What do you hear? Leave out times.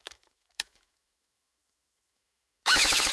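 Airsoft rifle firing on full auto.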